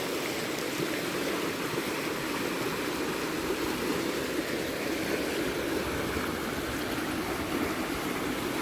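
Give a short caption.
Fast-flowing mountain creek rushing over rocks in shallow whitewater riffles, a steady, unbroken rush of water.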